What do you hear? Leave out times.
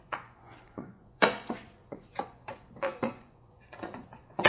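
Steel rear sway bar of a VW Golf GTI Mk7 clanking and rattling against the rear suspension and underbody as it is twisted and rocked free of the control arms.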